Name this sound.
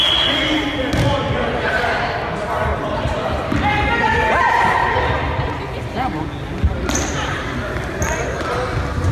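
whistle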